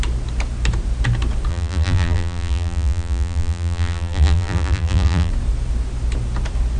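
Typing on a computer keyboard: runs of quick keystroke clicks as an email address is entered twice, with a short pause a little before halfway, over a steady low hum.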